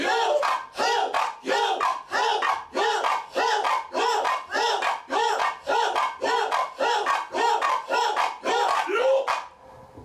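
Rhythmic shouted chanting by a man and a woman together: short cries that rise and fall in pitch, about two and a half a second, which stop about nine seconds in, followed near the end by a single long rising cry.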